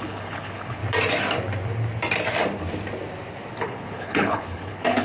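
A metal spatula scrapes and knocks against a metal kadai as chopped mixed vegetables are stirred, in a few separate strokes about a second apart.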